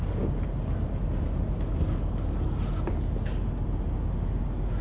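Steady low rumble of background noise, with a few faint clicks and knocks.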